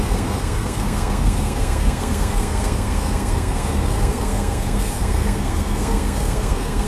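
Steady low rumble of a bakery's bread oven and machinery running, with a short click about six and a half seconds in.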